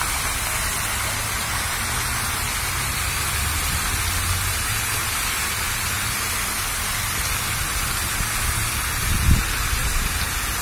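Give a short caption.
Fountain water jets falling into the basin: a steady hiss of splashing spray.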